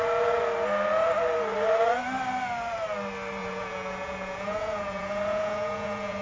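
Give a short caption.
Electric motors of the Skyeliner HD FPV drone whining, the pitch rising and falling with the throttle as it rolls.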